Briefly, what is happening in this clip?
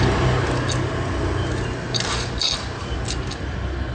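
Light metallic clicking and rattling of a new 88-link cam chain for a Honda Wave S100 as its links are handled and drawn through the engine, in scattered sharp ticks.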